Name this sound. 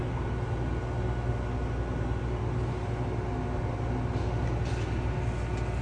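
car wash machinery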